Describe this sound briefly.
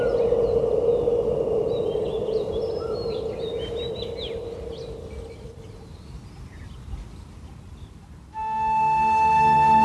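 Birds chirping, with a thin steady high tone running under them.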